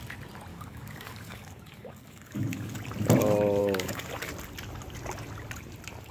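Pond water splashing and lapping as a crowd of fish churns the surface where a hand reaches toward them, with many small splashes and clicks. A short voice is heard about halfway through.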